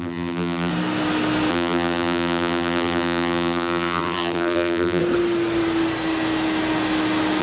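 Sirena water-filtration canister vacuum running at full suction with a steady motor whine and rush of air, drawing a glass of water up through its hose as a wet pickup. About three and a half to four and a half seconds in there is a short slurping gurgle as the water is sucked in, and the motor's pitch lifts briefly.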